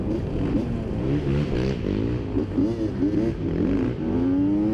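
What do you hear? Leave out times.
Honda CR85 two-stroke dirt bike engine running hard under acceleration, its pitch rising again and again as it revs up and changes gear.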